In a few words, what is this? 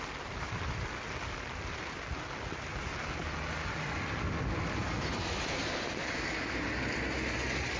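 car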